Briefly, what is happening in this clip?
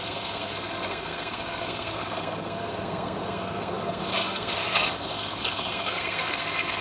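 A homemade engine-driven circular saw bench (srekel) cutting a mahogany slab into boards.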